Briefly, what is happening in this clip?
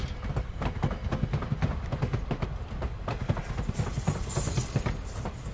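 Railroad passenger coaches rolling past, their wheels clicking and knocking over the rail joints above a low rumble.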